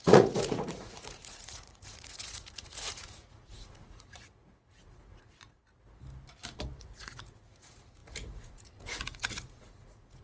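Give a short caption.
Cardboard boxes and wrapping of sealed trading-card boxes being handled and torn open: scattered rustles, crinkles and tears.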